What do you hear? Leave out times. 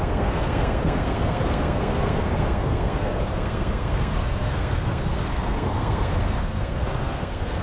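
Wind buffeting the camera's microphone at skiing speed, a steady rumble over the hiss and scrape of skis running on tracked, packed snow.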